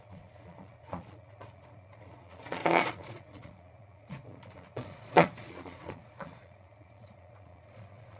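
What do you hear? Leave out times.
Handling noise: a plastic bag crinkling and items being shifted around inside a cardboard box, with scattered knocks and short rustles over a steady low hum.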